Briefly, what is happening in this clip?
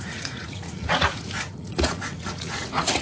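Hands rubbing and kneading marinade into a raw pork belly: wet squelching and smacking of palms on the oily meat, over a steady hum.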